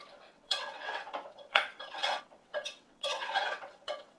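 Metal spoon stirring a thick buttermilk curry with pineapple pieces in a metal pressure cooker, scraping and clinking against the pot in short irregular strokes, about two or three a second.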